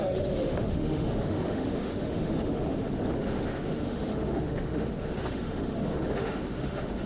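Small inflatable boat under way at slow trolling speed: steady wind on the microphone over the rush of water along the hull and the low running of its outboard motor.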